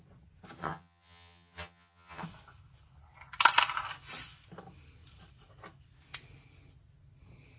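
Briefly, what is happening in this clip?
Light clinks and clicks of small metal and plastic parts as an inertia bullet puller is opened and a pulled rifle bullet and its powder are tipped into a plastic tray.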